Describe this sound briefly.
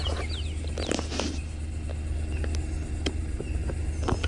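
Steady low rumble with a few sharp knocks from a handheld phone being moved.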